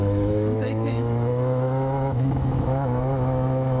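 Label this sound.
motorcycle engine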